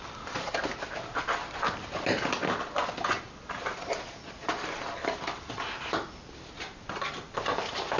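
Cardboard packaging being handled: a small cardboard accessory box rustling, scraping and tapping in irregular clicks as it is turned over and opened, with a louder knock near the end.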